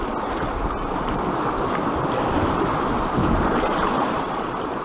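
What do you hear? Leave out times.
Fast river water rushing and splashing through a rapid around a canoe, a steady rushing noise.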